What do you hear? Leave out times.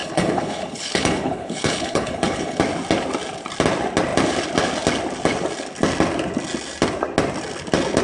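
Fireworks display.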